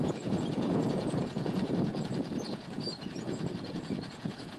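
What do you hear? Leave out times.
Caterpillar D4 7U crawler tractor's four-cylinder diesel engine working under load while pulling a plough.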